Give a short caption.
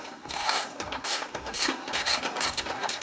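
Ratchet wrench clicking in rapid bursts, backing out the 10 mm bolts that hold the hood to its hinges.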